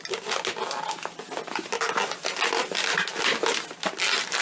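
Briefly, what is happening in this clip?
A long latex modelling balloon being twisted and handled: a busy run of short rubbing and squeaking sounds as bubbles are twisted and locked together.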